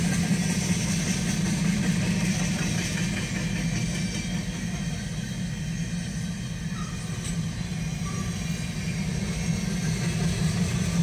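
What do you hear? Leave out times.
Freight train rolling steadily past close by: the continuous rumble of freight cars' steel wheels on the rails.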